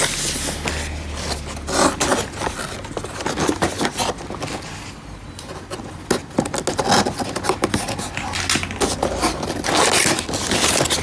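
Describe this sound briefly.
Cardboard toy box and clear plastic tray being opened and handled: irregular scraping, tearing and crinkling with sharp clicks.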